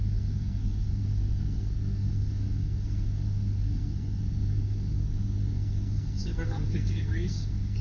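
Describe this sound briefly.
Two marine air conditioners, a Dometic 12,000 BTU and a Mabru 4,200 BTU unit, running with a steady low hum.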